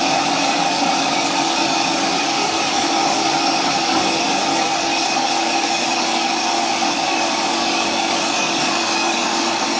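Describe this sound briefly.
Electric fruit mill running steadily with a loud, even motor noise while it is fed with fruit.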